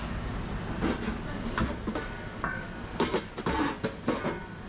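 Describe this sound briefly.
Steady low rumble of a commercial kitchen.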